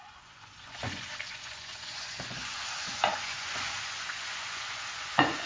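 Raw ground beef and longaniza hitting hot oil in a frying pan, starting to sizzle about half a second in and then holding a steady sizzle. Three sharp clinks of a metal spoon come as the meat is scraped off a plate into the pan.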